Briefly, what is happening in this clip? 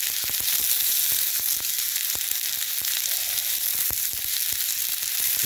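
Sausages and potato sizzling in hot oil in a Petromax SP32 wrought iron skillet: a steady frying hiss with scattered spits and pops.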